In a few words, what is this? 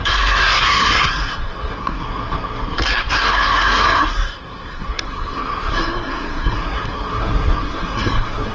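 compressed air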